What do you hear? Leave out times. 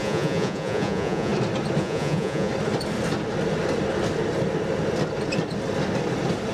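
Railroad speeder car running along the track: a steady motor and rolling noise with the steel wheels clicking over the rail joints.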